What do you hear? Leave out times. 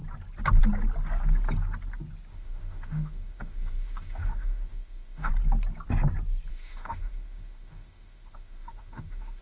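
Water slapping and sloshing against a small wooden outrigger boat's hull, with a low wind rumble on the microphone and irregular knocks and splashes.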